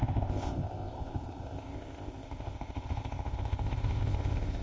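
Royal Enfield Himalayan's 411 cc single-cylinder engine running as the motorcycle is ridden, a steady, even beat of firing pulses that grows a little louder in the last couple of seconds.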